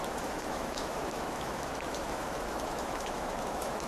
Rgere was heavy snowing through the last night. The trees are covered in snow...
Utenos rajono savivaldybė, Utenos apskritis, Lietuva, 27 January, ~17:00